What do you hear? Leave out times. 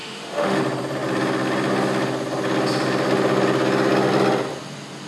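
End mill on a vertical milling machine taking a 1 mm-deep face-milling pass across a workpiece held in a vise.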